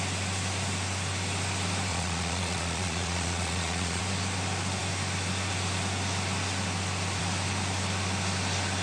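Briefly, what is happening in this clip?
Borewell drilling rig's engine and air compressor running with a steady low drone, while compressed air blows groundwater out of the bore in a continuous gushing spray: the bore has struck water.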